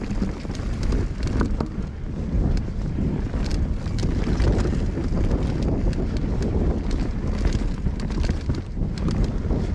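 Wind rushing over an action-camera microphone as a mountain bike rides fast along a dirt trail. Steady tyre noise runs underneath, with frequent short clicks and rattles from the bike over rough ground.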